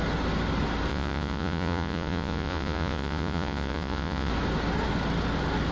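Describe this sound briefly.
Inside the cabin of a 2007 Nissan Diesel Space Runner RP city bus standing still.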